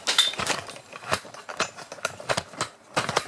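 Irregular clicks, taps and knocks of a hand gripping and adjusting a camera close to its built-in microphone.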